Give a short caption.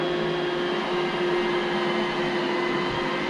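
iRobot Roomba j7 robot vacuum running, a steady motor hum with a fainter high whine.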